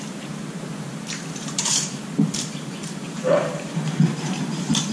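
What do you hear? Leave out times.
Close-up eating sounds: chewing and wet lip smacks as rice and curry are mixed and eaten by hand, with small clicks throughout.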